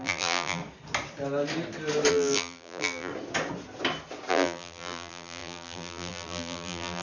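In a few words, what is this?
metal clinking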